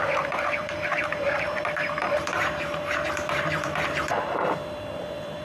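Frothed milk being poured from a small metal pitcher into a ceramic mug, with scattered small ticks and clicks over a faint steady hum.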